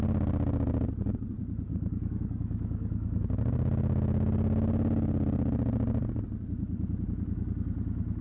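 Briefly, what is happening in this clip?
Triumph Scrambler 1200 XC's 1200 cc parallel-twin engine heard from the rider's seat at low speed in traffic. It picks up in four short throttle openings, each rising and dropping back.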